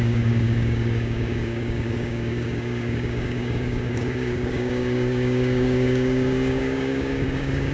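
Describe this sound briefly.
2009 Honda CBF1000's inline-four engine running at cruising revs, its pitch sliding gently down and up again as the throttle is eased off and reopened.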